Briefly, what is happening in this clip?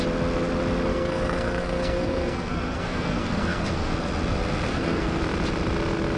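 Yamaha RX-King's two-stroke single-cylinder engine running at a steady cruising pitch under way, with wind rushing over the microphone.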